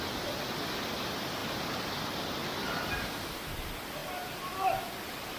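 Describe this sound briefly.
Fast mountain stream rushing over rocks in a steady loud rush, heard close while wading through the rapids.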